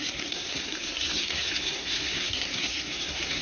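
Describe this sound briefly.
Bicycle rolling steadily along a crushed-stone rail trail: constant crunching of the tyres on the gravel with light rattling, and a few sharper ticks.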